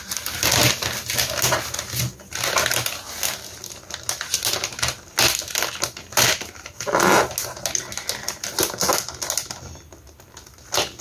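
Glossy gift-wrapping paper crinkling, rustling and tearing as it is picked open by hand, with two sharp crackles a little past halfway and a quieter moment near the end.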